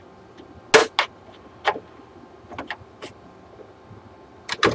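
Plastic snap-fit clips on a Samsung SyncMaster 226BW monitor's back cover popping loose as the cover is pried open with a screwdriver. The result is a string of sharp clicks and pops, the loudest about a second in and another cluster near the end.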